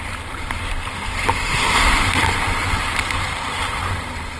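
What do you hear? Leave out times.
Splashing water and paddle strokes around a sit-on-top kayak paddled through surf, picked up by a camera mounted on the kayak.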